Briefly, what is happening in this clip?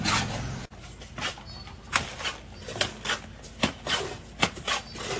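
Steel mason's trowel scraping and slapping wet cement mortar onto concrete, in many short, irregular strokes.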